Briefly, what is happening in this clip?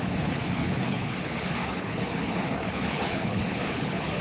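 Small fishing boat running past at speed, its engine a low steady drone under the wash of its wake and wind on the microphone.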